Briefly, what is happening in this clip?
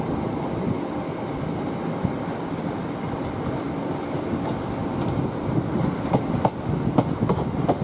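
High Speed Train's Mark 3 coach running out of a station, with a steady rumble.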